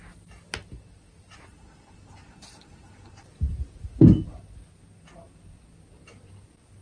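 A light click about half a second in, then a dull thump on the tabletop a little over four seconds in, the loudest sound here, with a few softer knocks just before it.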